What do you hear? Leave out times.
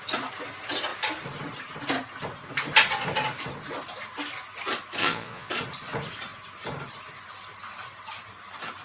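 Aquarium glass scraper scraping hard, crusty coralline algae off the inside of a reef tank's glass, with water splashing around the arm.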